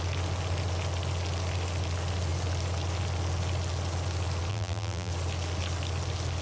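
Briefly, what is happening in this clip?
Muddy, foamy runoff water flowing fast over earth: a steady rushing, splashing noise with a constant low rumble beneath it.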